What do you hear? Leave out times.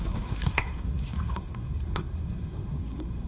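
Close-miked handling sounds as Buldak hot sauce is squeezed from a plastic bottle by rubber-gloved hands.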